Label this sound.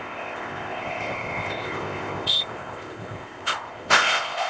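traffic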